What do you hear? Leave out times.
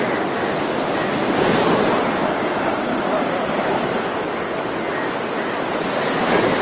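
Sea waves breaking and washing up the shore.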